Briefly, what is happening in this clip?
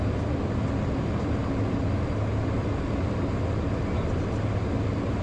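Steady cabin noise inside a HondaJet's cockpit in flight: the rush of air over the airframe and the hum of its GE Honda HF120 turbofans, with a steady low drone and no change in pitch.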